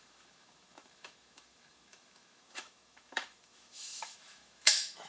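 Scattered plastic clicks and knocks as the handle tube is pushed into the body of an iLife EASINE W100 cordless wet-and-dry stick vacuum. One loud, sharp snap about four and a half seconds in as the handle locks into place.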